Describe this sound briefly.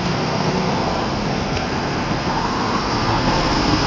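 City street traffic.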